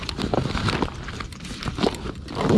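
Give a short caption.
Gloved hands rummaging in a fabric handlebar bag: rustling and crinkling.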